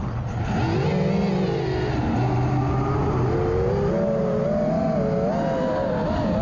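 Armattan Rooster FPV quadcopter's brushless motors and propellers whining, heard from the onboard GoPro. The pitch starts low, climbs within the first second, then wavers up and down with the throttle.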